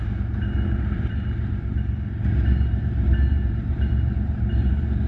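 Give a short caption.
Union Pacific intermodal train led by an EMD SD70ACe diesel locomotive, its engine rumbling steadily as it approaches and passes close by. A grade-crossing bell rings at an even pace through most of the passage.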